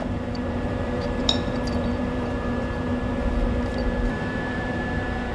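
Two light metallic clinks, steel parts being handled, about half a second and a second in, the second ringing briefly, over a steady shop hum.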